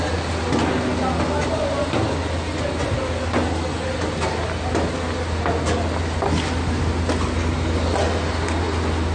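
Construction-site background: a steady low machine hum with irregular knocks and clicks scattered throughout.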